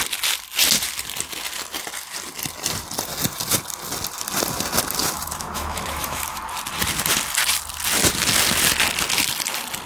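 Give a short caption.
Dried rose petals crinkled and rubbed between the fingers close to the microphone: a dry, papery crackling.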